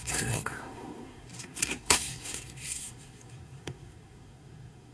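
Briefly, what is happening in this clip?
Small clicks and scrapes of plastic and metal as fingers press the battery and display flex-cable connectors of an opened Sony Xperia E4 smartphone into their sockets on the board.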